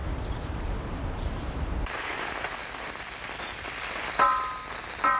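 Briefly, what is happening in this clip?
A low rumble.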